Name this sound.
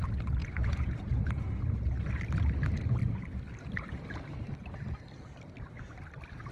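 wind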